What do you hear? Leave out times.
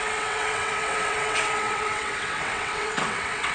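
Small 12 V DC fan of a homemade mosquito trap running with a steady whir and hum, made noisy by the mass of mosquitoes caught against it; a few faint handling knocks.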